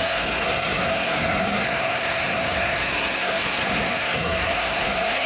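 Electric drill running steadily at constant speed, drilling out a snapped bolt in a pit bike's frame, with a steady whine over the motor noise.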